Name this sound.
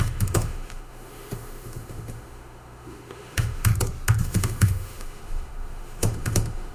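computer keyboard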